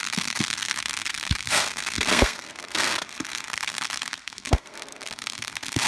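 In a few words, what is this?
firework fountain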